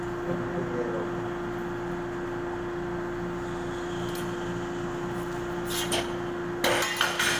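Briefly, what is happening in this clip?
Steady low hum.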